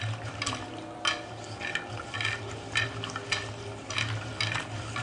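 Wet jackfruit seeds being rubbed by hand against the ridged inside of a clay batna grinding bowl: a rough, wet scraping with irregular clicks as the seeds skid and knock over the ridges, scrubbing off their skins. A low steady hum runs underneath.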